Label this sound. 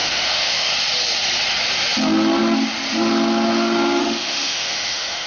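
steam whistle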